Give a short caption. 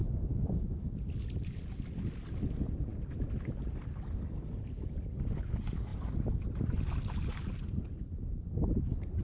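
Wind buffeting the microphone, a steady low rumble that gusts up and down.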